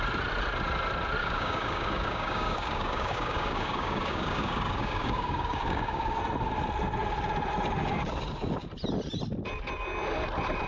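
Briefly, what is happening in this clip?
Traxxas X-Maxx RC truck's brushless electric motor and drivetrain whining as the truck drives and pushes snow with its front plow blade, heard close up from on board.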